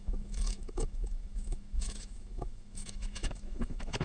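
Small clicks, taps and brief scratchy hisses from soldering header pins onto a small amplifier circuit board with a soldering iron, over a steady low hum. The sharpest clicks come in the last second or so.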